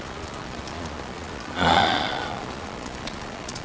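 Steady rain falling. About halfway through, a short breathy vocal sound like a sigh is heard.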